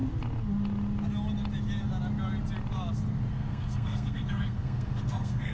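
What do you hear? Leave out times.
Lotus Exige Sport 380's supercharged V6 under hard acceleration on track, the engine note climbing through the revs and dropping sharply at each upshift, several times, with steadier stretches at constant speed in between.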